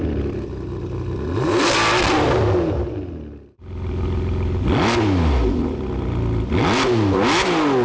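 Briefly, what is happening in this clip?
Ferrari 599 GTB's V12 revved hard in neutral, about eight sharp blips that each climb and fall back, heard in short clips through an aftermarket valvetronic catback exhaust.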